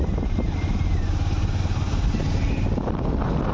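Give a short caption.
Steady low rumble of a motor vehicle, such as a motorcycle, riding along, with wind on the microphone.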